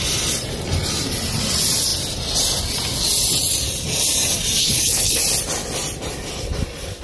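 Steam hissing from a live-steam locomotive being steamed up, swelling in two louder surges about three and four and a half seconds in.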